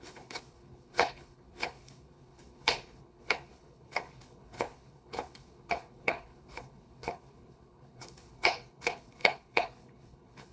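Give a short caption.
Chef's knife chopping garlic cloves on a plastic cutting board: sharp separate knocks of the blade on the board.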